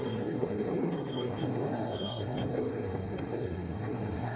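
Street traffic noise with a pedestrian crossing signal beeping: short high-pitched beeps at a slowing pace that stop about two and a half seconds in.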